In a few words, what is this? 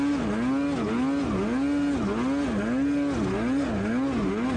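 snowmobile engine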